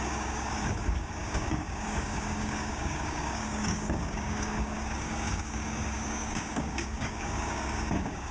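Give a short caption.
Crane Carrier garbage truck's diesel engine running steadily while the Leach rear-loader's hydraulic cart tipper and packer work, with a steady hydraulic whine that comes and goes and scattered knocks of plastic carts against the tipper.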